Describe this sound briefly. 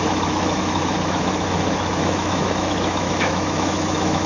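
A ferry's engine running steadily under a continuous high drone of cicadas.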